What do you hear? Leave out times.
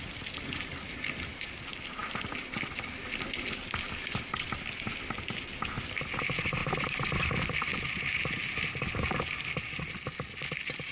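Mountain bike rolling over a loose gravel and dirt trail: tyres crunching on stones.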